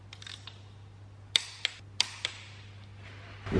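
Sharp metallic clicks of a torque wrench as bolts on a 2.5 TFSI five-cylinder engine are tightened to 45 Nm, four of them in about a second near the middle. Near the end a louder, continuous mechanical rasping starts.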